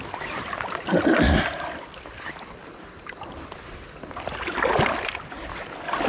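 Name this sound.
wading water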